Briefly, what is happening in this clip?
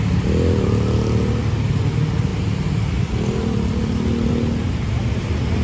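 Steady rumble of passing motorbike and car traffic on a city street.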